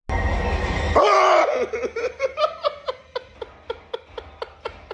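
A person's loud cry about a second in, followed by a long run of short, evenly spaced laughs, about three a second, slowly fading.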